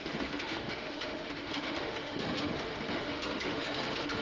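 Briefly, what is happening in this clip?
Swamp buggy engine running as the open vehicle rides along a dirt track, heard from on board, with frequent clicks and rattles over a steady drone.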